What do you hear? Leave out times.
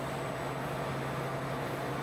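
Machinery of a fiber cement board water-cutting and board-receiving line running.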